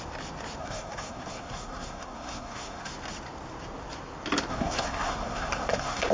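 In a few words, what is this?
foam sprayer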